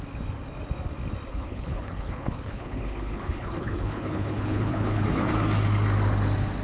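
Heavy flatbed truck approaching and passing close by, its engine hum and tyre noise growing louder to a peak about five and a half seconds in, then easing off.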